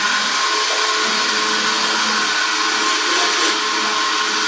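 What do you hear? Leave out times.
Small electric chopper's motor running steadily with a whine while it purees chilies, garlic and water into chili sauce, held down by hand.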